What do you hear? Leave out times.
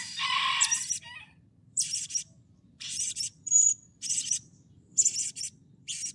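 Blue-crowned hanging parrot calling: quick runs of short, sharp, high-pitched chirps.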